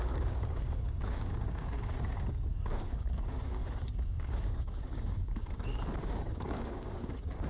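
Downhill mountain bike riding fast down a dry, loose dirt and gravel track: a heavy wind rumble on the camera microphone and tyres crunching over the dirt, with sharp knocks several times as the bike hits bumps and roots.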